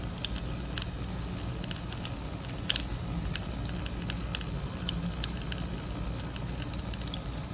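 Small tabletop fountain running faintly, water trickling over its tiers and dripping onto stones in irregular little splashes and ticks, over a faint steady low hum.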